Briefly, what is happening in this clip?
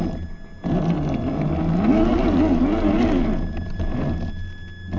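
Traxxas TRX-4 scale crawler's electric motor and geared drivetrain whining close up, the pitch rising and falling with the throttle, with brief stops.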